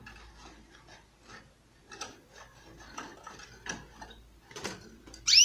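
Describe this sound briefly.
Thin wire being bent and twisted around the bars of a wire cage to fasten a hemp-rope canary nest: scattered rustles, scrapes and small clicks.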